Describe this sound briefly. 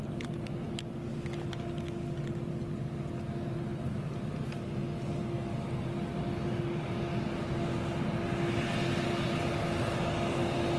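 Claas Jaguar 970 forage harvester with its MAN V8 diesel running under load while chopping sorghum, a steady whine over the engine, growing gradually louder as the machine draws near.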